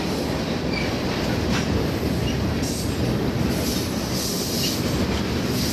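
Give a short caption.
CSX freight train passing close by: the steady rumble and rattle of freight cars rolling past.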